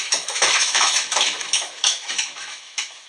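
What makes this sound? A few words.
dog claws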